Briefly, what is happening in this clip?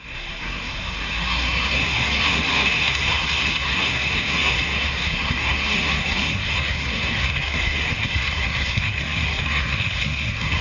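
de Havilland Tiger Moth's Gipsy Major four-cylinder engine and propeller, heard from the open cockpit.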